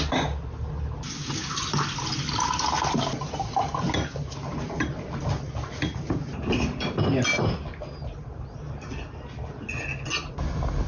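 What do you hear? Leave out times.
Cutlery and dishes clinking and knocking: a spoon scooping food from a pot, forks and spoons on plates, glasses set down.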